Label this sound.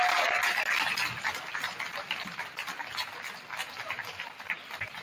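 crowd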